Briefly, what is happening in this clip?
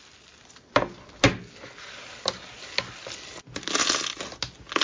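Hands squishing, stretching and pressing slime, giving crackling, crinkling sounds in uneven bursts.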